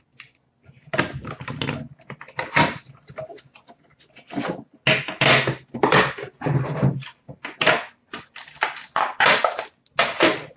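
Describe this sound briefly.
Hands opening an Upper Deck Premier hockey card box.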